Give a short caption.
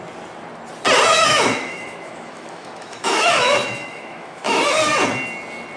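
Thin jute string being pulled taut and wound over a multi-break cylinder shell break by hand.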